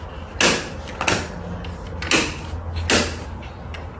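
Footsteps on a hard floor: four sharp clicks at an uneven walking pace, roughly one a second, over a faint low hum.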